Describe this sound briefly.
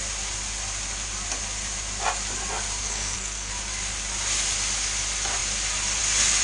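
Diced turkey and onion sizzling in butter in a frying pan, stirred with a few light scrapes of the utensil.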